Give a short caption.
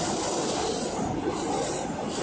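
Subway train running at speed through a tunnel, heard from inside the car: a steady rumble and rush of steel wheels on rail.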